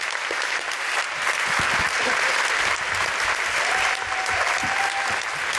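Audience applauding, a dense, steady patter of many hands clapping that starts abruptly.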